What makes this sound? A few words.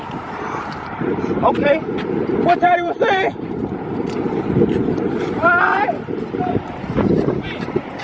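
rumble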